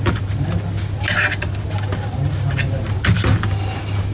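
Hands handling the parts of an opened laptop: a brief scraping rustle about a second in and a sharp click or knock near three and a half seconds, over a steady low hum.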